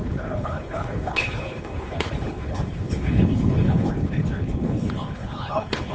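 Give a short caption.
Indistinct talking from several people over a steady low rumble, with a few sharp clicks.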